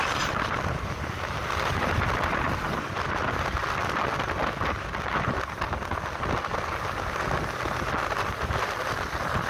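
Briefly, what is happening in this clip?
Wind buffeting the microphone on a moving motorcycle, a gusty rumble and hiss with road noise.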